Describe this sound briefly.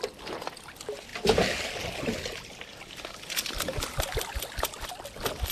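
Wet, muddy crab pot being handled over the water: water running and splashing off the mesh.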